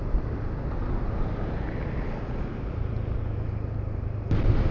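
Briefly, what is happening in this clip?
Motorcycle riding in city traffic.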